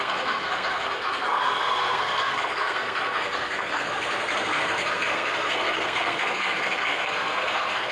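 Model trains running on the layout's track: a steady rolling rattle of metal wheels on rail, with the hum of the locomotives' motors.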